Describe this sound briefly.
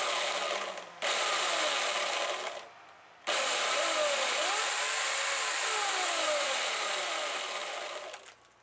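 Homelite electric chainsaw run in repeated bursts as the trigger is squeezed and let go, its whine sliding down each time the motor winds down.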